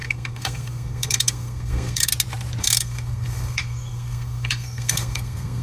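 Hand ratchet clicking in short, irregular bursts as a 13 mm pinch bolt on a serpentine belt tensioner is worked loose. A steady low hum sits underneath.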